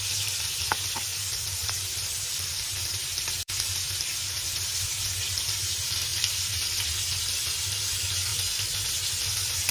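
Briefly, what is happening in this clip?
Shrimp frying in bubbling oil in a pan: a steady sizzle, with scattered clicks and scrapes from a metal spatula stirring them.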